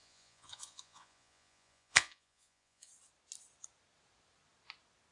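Plastic Blu-ray case being handled and snapped open: a few light clicks, one sharp snap a little over one and a half seconds in, then more small plastic clicks and a last tick near the end.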